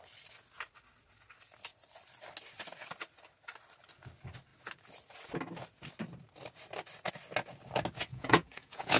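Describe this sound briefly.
Paper pages of a hardback book being folded and turned by hand: a stream of crisp rustles, creases and flicks.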